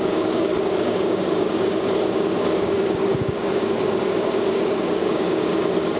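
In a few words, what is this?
band saw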